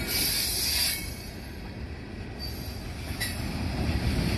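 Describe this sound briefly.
Wheeling & Lake Erie stone train's hopper cars rolling past close by: a steady low rumble of steel wheels on rail, broken by short high-pitched wheel squeals several times.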